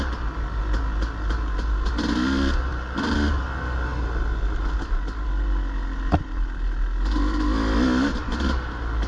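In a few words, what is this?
dirt bike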